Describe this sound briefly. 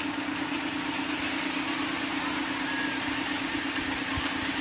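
An engine running steadily, with a constant low hum over a noisy hiss.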